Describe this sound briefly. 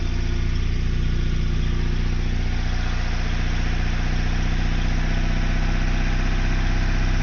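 Invacar Model 70's air-cooled Steyr-Puch flat-twin engine idling steadily while warming up after a cold start, with the choke just turned off.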